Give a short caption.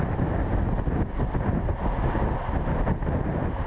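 Heavy wind rush buffeting a rider-worn camera's microphone at downhill longboard speed, steady and loud throughout, with the rolling roar of skateboard wheels on asphalt beneath it.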